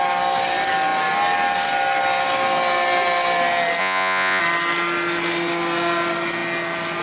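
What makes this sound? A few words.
model airplane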